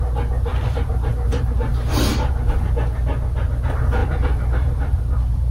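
A dog panting in quick, even breaths, over a steady low hum.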